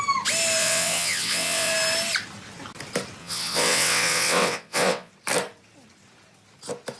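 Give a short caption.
Cordless drill run in short trigger bursts, its motor whine rising and falling as it bores into wood. After a brief lull, several shorter bursts follow as long screws are driven into the wooden pads.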